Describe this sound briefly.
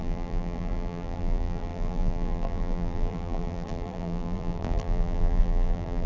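A vehicle driving on a rough dirt road: steady engine and road rumble, with a few small knocks from the track.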